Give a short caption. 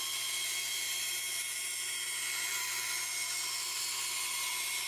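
Small benchtop bandsaw ripping a length of PVC pipe lengthwise in half.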